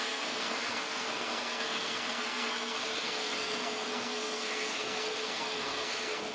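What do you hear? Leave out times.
Jet airliner engines running at low taxi power: a steady rushing noise with two steady humming tones under it.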